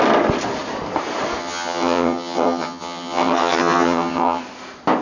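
Hand tools being handled on the sheet-steel roof of a car under construction: a few short scraping and knocking noises, the loudest about three and a half seconds in, then a sharp knock near the end.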